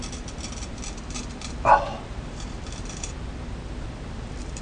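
Ceramic chef knife blade scraping through beard whiskers: faint, quick rasping strokes that pause after about three seconds and start again near the end. One short, louder blip about two seconds in.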